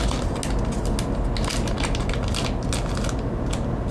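Trading card booster pack's foil wrapper crinkling in the hands, a string of short, irregular crackles.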